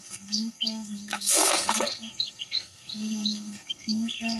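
Small birds chirping repeatedly, with a low droning tone that comes and goes underneath. About one and a half seconds in, a brief loud rustle of dry banana leaves being handled.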